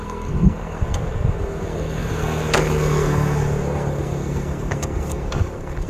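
A road vehicle passing on the highway, its engine and tyre noise swelling about halfway through and then fading, with a few faint clicks.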